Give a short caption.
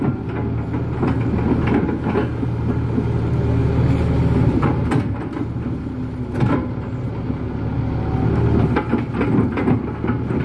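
Kato HD512E crawler excavator's diesel engine running steadily under working load, with frequent knocks and clanks as the bucket digs and shapes a mud pond bank.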